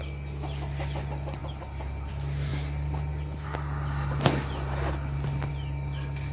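Chickens clucking in the background, with a steady low hum underneath. A single sharp tap about four and a half seconds in.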